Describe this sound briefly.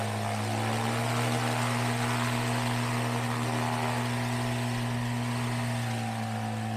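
Viking aircraft engine running and turning the propeller of a light sport aircraft.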